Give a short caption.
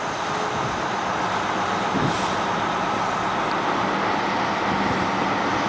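Diesel engines of Coach USA Shortline motor coaches idling and moving steadily.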